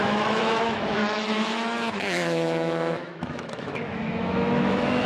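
Rallycross car engine at high revs, its pitch climbing, then dropping sharply about two and a half seconds in before building again.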